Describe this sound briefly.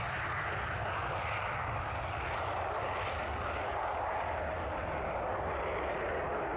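Saab JAS 39C Gripen's single Volvo RM12 turbofan at full power during the takeoff roll and climb-out.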